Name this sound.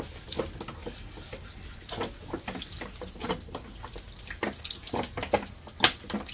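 pouring oil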